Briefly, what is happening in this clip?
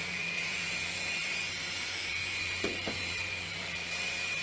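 Random orbital sander with a 600-grit disc running steadily on an acrylic glass panel, the first grit stage in sanding out a deep scratch.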